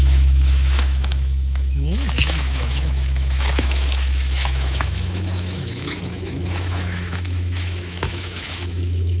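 Close-up rustling of wild garlic (ramsons) leaves, with several sharp snaps as stems are picked by hand, over a low steady hum that shifts in pitch about halfway through.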